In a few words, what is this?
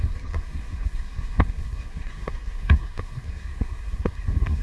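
abseiling gear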